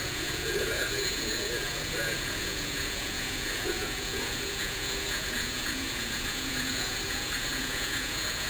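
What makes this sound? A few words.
ambient noise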